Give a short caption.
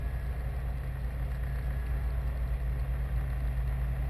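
Super Dimona motor glider's piston engine and propeller running steadily in cruise flight, a loud continuous drone.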